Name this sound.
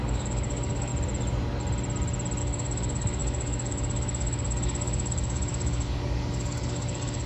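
insects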